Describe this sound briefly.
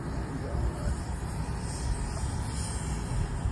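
Steady road and wind noise inside a moving car, with a heavy low rumble throughout.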